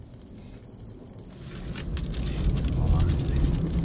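Wood embers crackling under sausages grilling on skewers. About two seconds in, a louder low rumbling noise comes in beneath the crackle.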